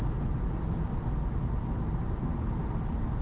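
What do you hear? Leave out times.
Steady cabin noise of an Audi A6 cruising at motorway speed: tyre and road rumble with engine and wind noise, mostly deep and unchanging.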